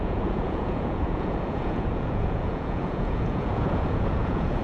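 Steady rush of wind on the microphone with small waves washing in shallow sea water.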